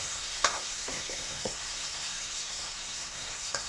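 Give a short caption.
Food sizzling in hot oil in a pan.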